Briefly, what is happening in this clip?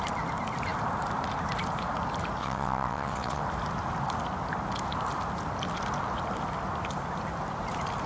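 Steady riverbank ambience: an even rushing hiss throughout.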